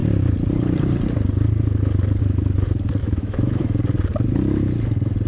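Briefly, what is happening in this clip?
Motorcycle engine running as the bike is ridden along, a steady loud drone whose note shifts now and then.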